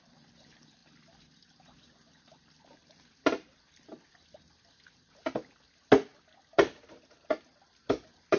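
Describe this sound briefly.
Machete chopping at a felled bamboo pole: sharp single knocks in irregular runs of quick strikes, over twenty in all, with two longer pauses.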